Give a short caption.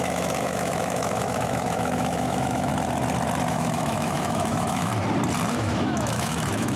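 Mega mud truck engine running as the truck rolls slowly at low throttle.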